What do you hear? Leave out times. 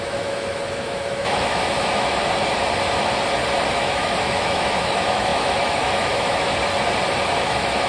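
Steady roar of jet engines and rushing air heard from inside a B-52H Stratofortress cabin.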